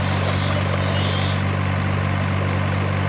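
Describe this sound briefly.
Steady, unchanging low drone of an idling truck engine, laid over the toy trucks as they set off.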